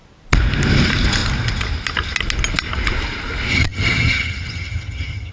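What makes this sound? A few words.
explosion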